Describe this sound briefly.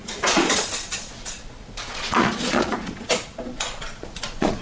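Steel pry bar levering open a wooden shipping crate.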